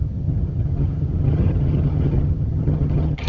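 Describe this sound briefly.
Wind buffeting the camera microphone as a low rumble, starting after a brief silence.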